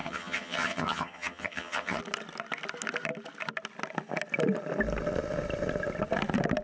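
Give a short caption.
Hard rain pelting the sea surface: a dense crackle of countless drops striking water.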